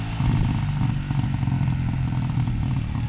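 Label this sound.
ATV engine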